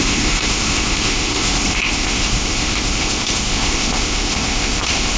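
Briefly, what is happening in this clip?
Pork pieces frying in hot oil in a skillet: a steady sizzle with a few scattered pops and crackles.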